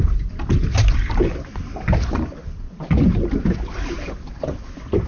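Water slapping against a small boat's hull, over a low uneven rumble, with scattered knocks and clatters from the deck and fishing gear.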